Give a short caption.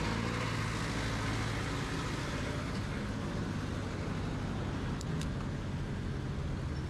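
Road traffic: motor vehicle engines running close by, a steady low hum over road noise.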